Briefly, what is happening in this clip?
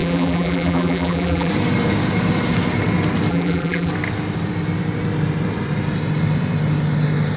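Versatile RSM 1403 self-propelled forage harvester chopping maize and blowing it into a silage wagon, with a John Deere 6520 tractor running alongside.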